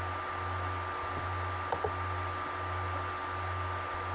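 A computer mouse button clicks once, press and release close together, about two seconds in. Under it runs a steady low electrical hum.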